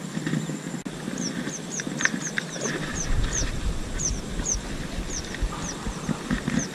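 A topwater popper being worked across a canal, giving short pops and clicks. From about a second in, short high falling chirps repeat every half second or so, and a low rumble comes in about three seconds in.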